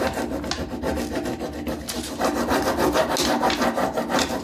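A small applicator rubbing a rub-on decor transfer onto a painted wooden bench panel: a continuous scratchy rubbing of many short strokes, with one sharp tick partway through.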